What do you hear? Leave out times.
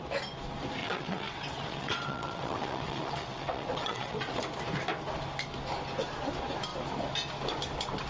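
Food sizzling in a frying pan, with metal utensils knocking and scraping against the pan many times over a steady low hum.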